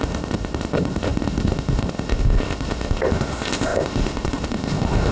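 Steady crackly static-like hiss of room and microphone noise, with one sharp click about a second in and two faint ticks later.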